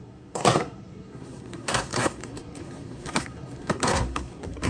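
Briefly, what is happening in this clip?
Chopped garlic dropped into hot oil in a stainless steel saucepan.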